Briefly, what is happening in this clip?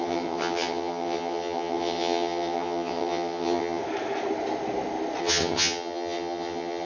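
Steady mechanical hum, like a small fan motor.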